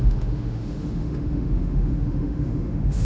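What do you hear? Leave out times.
Inside a small car driving on a wet road: steady low rumble of the engine and tyres, with a few faint clicks.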